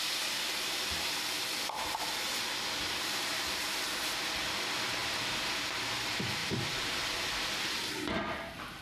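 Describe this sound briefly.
Food frying in a pan, a steady sizzle.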